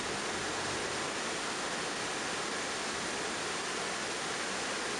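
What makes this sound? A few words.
river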